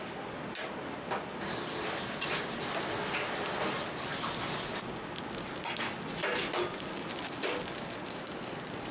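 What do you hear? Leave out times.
Batter and filling sizzling in hot bungeoppang (fish-shaped pastry) molds, a steady hiss broken by scattered metal clicks and knocks.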